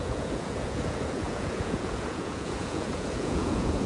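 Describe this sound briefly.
Small sea waves washing up the beach, foam rushing and hissing over wet sand.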